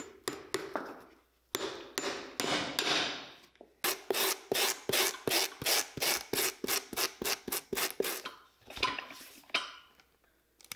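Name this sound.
rubbing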